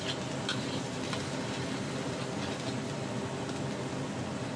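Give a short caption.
Metal wok spatula stirring and scraping minced pork around a wok.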